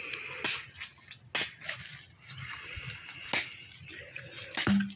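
Five or so sharp clicks or knocks at irregular intervals, with a short low hum from a voice near the end.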